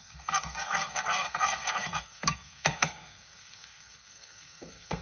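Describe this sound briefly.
Crushed garlic sizzling in vegetable oil in a black metal pan while a metal spoon stirs it, scraping and clicking against the pan; the garlic is being fried to a light golden brown.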